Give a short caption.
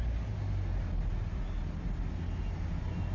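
Bus running with a steady low rumble from its engine and drivetrain while under way.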